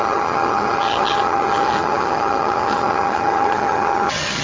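Steady mechanical hum with one constant tone over a hiss, cutting off sharply near the end; a couple of faint light rustles about a second in.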